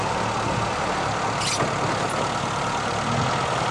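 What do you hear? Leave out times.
Off-road 4x4 engine running under load on a snowy track.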